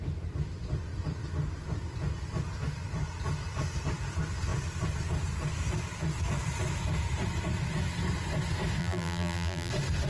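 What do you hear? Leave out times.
GWR 6400 class pannier tank locomotive 6412 steaming past with an auto coach, its exhaust beating in a fast, even rhythm over a hiss of steam.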